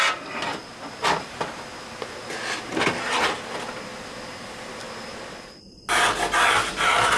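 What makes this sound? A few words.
jigsaw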